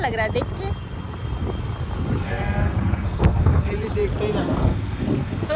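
Steady low rumble of vehicle noise and wind on the microphone, with snatches of indistinct voices.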